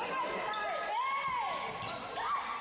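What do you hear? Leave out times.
Handball game on an indoor sports-hall court: the ball bouncing on the floor repeatedly, shoes squeaking in short chirps, and players calling out, all echoing in the large hall.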